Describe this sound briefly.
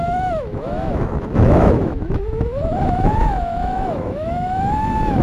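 Brushless motors and propellers of an iFlight XL5 FPV quadcopter whining, the pitch rising and falling smoothly as the throttle changes.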